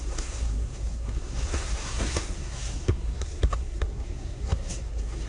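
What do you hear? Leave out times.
Steady low rumble of a stopped car's cabin, with irregular clicks and rustles from a phone being handled and moved about.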